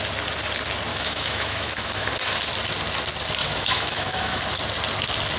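Tofu cubes frying in shallow oil in a coated pan, the oil sizzling with scattered small crackles as the golden, nearly done pieces are turned and lifted out with a spatula. One sharp tap of the spatula about two and a half seconds in.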